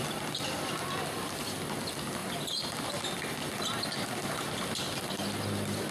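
Outdoor ambience at an amateur football match: distant players' voices and general field noise, with a few short high-pitched sounds scattered through it and a low hum about five seconds in.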